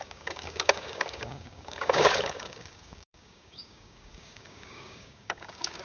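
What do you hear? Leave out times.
Shallow stream water sloshing and splashing as a plastic toy tractor is pushed through it by hand, mixed with irregular clicks and scraping as its rubber tyres roll over soil and leaves.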